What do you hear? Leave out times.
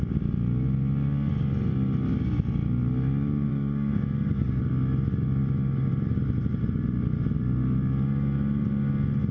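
Antique Ski-Doo snowmobile's two-stroke engine running under way. Its pitch holds steady with a few brief dips.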